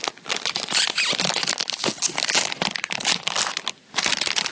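Clear plastic wrapping crinkling and tearing as hands unwrap a bar of soap: a dense, irregular run of crackles with a short pause about four seconds in.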